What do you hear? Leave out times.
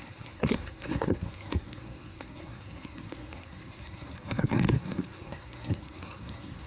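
Light rain on wet ground: a faint steady hiss with scattered drop taps. A few sharper knocks stand out.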